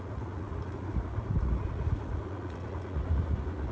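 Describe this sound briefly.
A steady low hum under irregular low bumps and rustles of handling.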